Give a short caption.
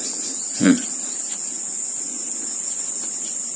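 Insects giving a steady, high-pitched drone.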